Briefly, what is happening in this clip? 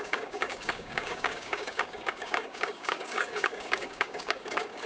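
Horse walking.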